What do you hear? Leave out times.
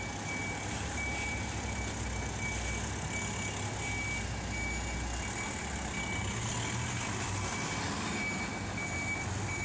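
Heavy truck's reversing alarm sounding in repeated high beeps over its idling diesel engine.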